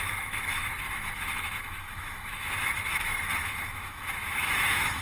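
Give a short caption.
Wind rushing over the microphone of a camera mounted on a road bicycle riding at speed, over a steady low road rumble.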